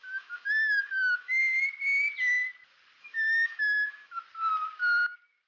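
A person whistling a short tune: two phrases of held, slightly sliding notes with a breathy hiss under them and a short pause between. It cuts off abruptly about five seconds in.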